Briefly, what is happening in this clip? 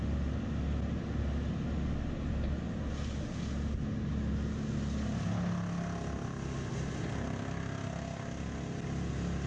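Boom truck's engine running steadily.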